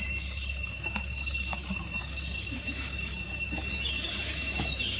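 Steady, high-pitched insect drone of crickets or cicadas, an unbroken thin tone, with a few faint clicks.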